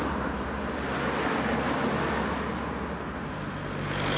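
Cars passing by on an asphalt road: a steady rush of tyre and engine noise, with a low engine hum swelling near the end.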